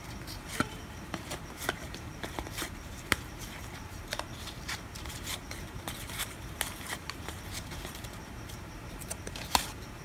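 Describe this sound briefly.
Baseball trading cards being handled and flipped through by hand.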